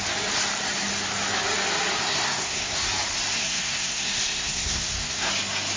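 Garden-hose water spraying from the row of jets on a PVC underbody car-washer wand against the underside of an SUV and the wet pavement: a steady hiss.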